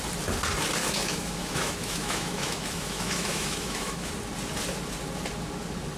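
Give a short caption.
Beef, shrimp and vegetable stir-fry sizzling and crackling in a hot nonstick pan, while a spatula scrapes and knocks against the pan as the food is tossed, with several louder scrapes and knocks along the way.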